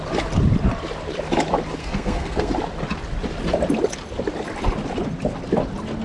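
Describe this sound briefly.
Water lapping and sloshing against an aluminum jon boat's hull, with small knocks and rattles on the deck.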